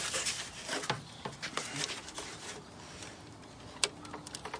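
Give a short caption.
Hands working the plastic clips on the back of a Toyota Tacoma grille to free the chrome bezel: faint scrapes and clicks of plastic.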